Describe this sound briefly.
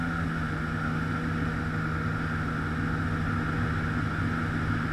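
Jet ski engine running under way, with water rushing and spraying under the hull.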